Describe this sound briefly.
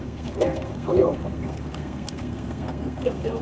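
Water dripping and splashing as live shrimp and gobies are shaken out of a wet net fish trap into a metal basin of water, with scattered sharp splashes.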